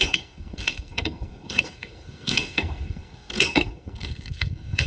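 A dull kitchen knife sawing through an onion on a ceramic plate, its blade striking the plate with a sharp click about once a second, with light scraping in between.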